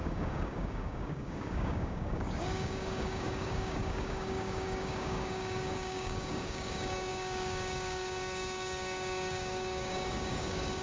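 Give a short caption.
Wind rushing over the onboard camera of a Sky Eye RC FPV plane.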